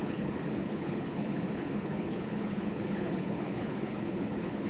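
Steady cabin noise of an Airbus A320-family airliner taxiing, its jet engines at idle, heard from inside the cabin as an even hum with a constant low drone.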